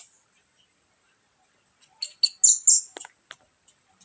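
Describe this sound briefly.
Baby macaque calling.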